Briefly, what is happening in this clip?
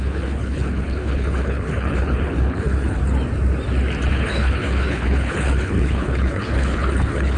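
Wind buffeting the microphone with a steady, fluttering low rumble, over a soft wash of small waves lapping against concrete breakwater blocks.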